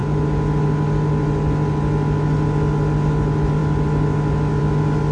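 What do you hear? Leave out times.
Bass boat outboard motor running flat out at full throttle, a steady drone that holds one pitch, over a constant rush of wind and water.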